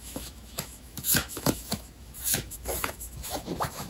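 Tarot cards being handled and laid down on a cloth: faint, irregular soft slides and light taps of card on card.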